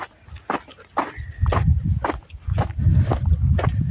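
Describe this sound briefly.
Footsteps crunching on a dry dirt and gravel trail at a steady walking pace, with patches of low rumble that come and go.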